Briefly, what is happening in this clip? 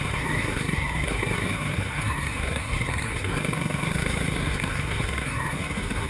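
Honda motocross bike's engine running at low speed as the bike is ridden slowly over dirt, with a few light knocks.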